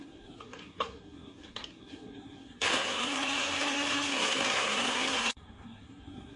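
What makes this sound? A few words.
blender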